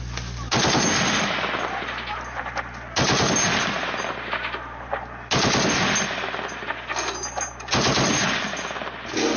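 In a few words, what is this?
machine gun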